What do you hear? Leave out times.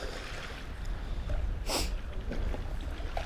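Shallow river water flowing over rocks.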